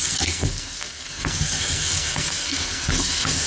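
Sliced mushrooms, onion and bacon sizzling in hot butter in a stainless steel pot. They are stirred with a wooden spoon that knocks against the pot several times.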